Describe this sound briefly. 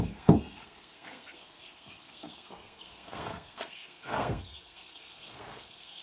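Hammer blows on wood in two quick runs.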